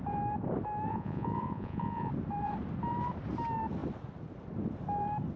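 Paragliding variometer beeping in short tones about two a second, its pitch creeping up a little and then dropping back, pausing for about a second before resuming near the end: the audible signal that the glider is climbing in rising air. Wind rushes over the microphone throughout.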